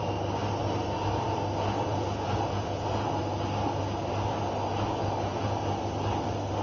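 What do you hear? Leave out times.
Two front-loading washing machines running side by side, with the Miele W5748 winding down from its 1600 rpm final spin.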